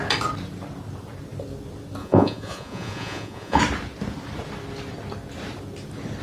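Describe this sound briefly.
Spoons and forks clinking against plates and a glass bowl while eating, a scatter of single clinks.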